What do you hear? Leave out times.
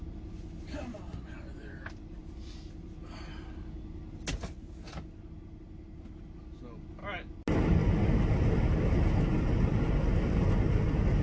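Truck engine idling steadily, heard inside the cab, with a few clicks.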